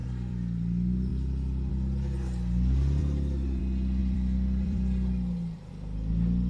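A 4x4's engine working on a steep technical off-road track, its revs rising and falling as the throttle is fed in and eased off, with a brief dip in revs about five and a half seconds in.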